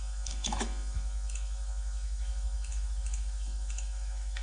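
Computer mouse clicking: a handful of separate sharp clicks, roughly a second apart, over a steady low electrical hum.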